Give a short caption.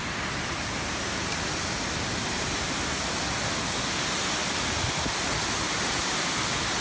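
Swollen river water rushing through an open sluice gate, a steady rush of churning white water.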